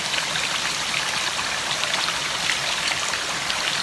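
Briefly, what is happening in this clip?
A small stream trickling and splashing over rocks, a faint, steady rush of water.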